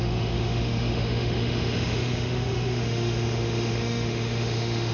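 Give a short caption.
International Harvester Farmall pulling tractor's engine.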